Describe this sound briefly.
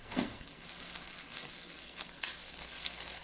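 Raw eggs being cracked by hand one after another against the rims of stainless steel hotel pans: a string of short, sharp cracks and taps with the contents dripping into the pans. A low steady hum runs underneath.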